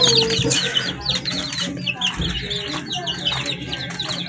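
A cage full of lovebirds chattering without pause, with many short, high chirps overlapping.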